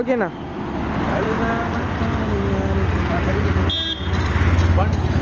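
Roadside traffic noise: a vehicle engine running steadily with scattered voices, a brief warbling sound just after the start, and a short horn toot about three and a half seconds in.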